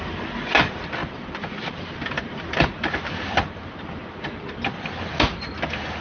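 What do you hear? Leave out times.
Universal console armrest being handled in a car.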